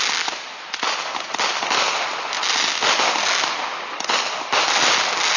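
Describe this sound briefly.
Winco Fireworks' Three Monkeys consumer firework cakes firing.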